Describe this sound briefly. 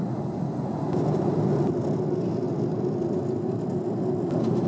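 Steady roar inside an Airbus A330's cabin in flight, engine and airflow noise heard at a window seat.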